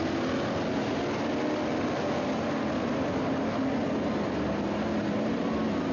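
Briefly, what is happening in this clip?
Several IMCA modified race cars' V8 engines running together around a dirt oval, a steady, loud drone with engine notes rising and falling as the cars power through the turns.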